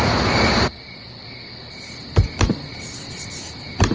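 Crickets chirping in a steady night chorus, cutting off abruptly about a second in. Then a quiet room with two quick clicks of laptop keys.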